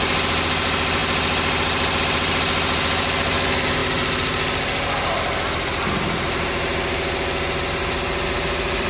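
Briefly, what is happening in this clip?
Six-spindle CNC needle winding machine running, winding stator coils: a steady mechanical hum made of several steady tones.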